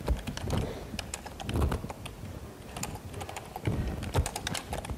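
Computer keyboard being typed on in short, irregular runs of keystrokes with pauses and a few heavier strokes: shell commands being entered at a Linux text console.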